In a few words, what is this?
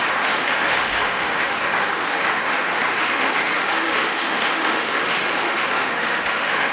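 applause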